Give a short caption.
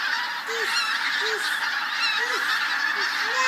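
A large flock of pink-footed geese calling in flight overhead: a dense, unbroken chorus of many honking calls.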